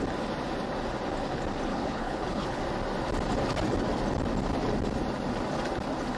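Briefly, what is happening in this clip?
A vehicle driving steadily along a gravel and sand track: a continuous rumble of tyres on gravel mixed with engine noise, heard from inside the cabin.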